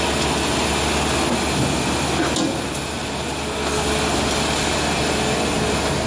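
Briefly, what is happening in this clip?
Bobcat skid-steer loader's diesel engine running steadily under load as it digs, lifts its bucket and drives.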